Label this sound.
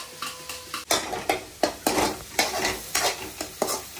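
frying pan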